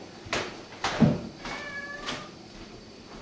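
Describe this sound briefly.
Scattered knocks and footfalls.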